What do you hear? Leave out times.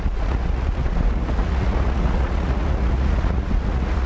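Volocopter VC200's eighteen electric rotors running in flight: a loud, steady rush of rotor noise with a heavy low rumble of downwash buffeting the microphone.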